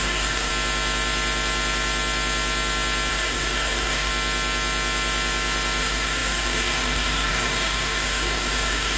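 Steady electrical hum with a layer of hiss, unchanging throughout, with no speech.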